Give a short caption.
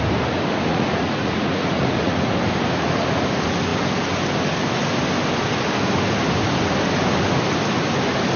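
Heavy rain falling steadily, the dense even hiss of a downpour.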